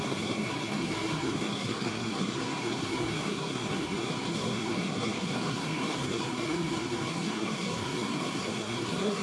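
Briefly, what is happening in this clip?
Curtis GSG 3BLK commercial bulk coffee grinder running steadily at its finest, espresso setting, grinding beans. It makes a loud, even machine hum with a constant pitch.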